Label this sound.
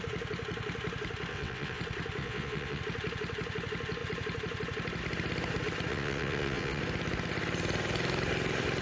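mini bike engine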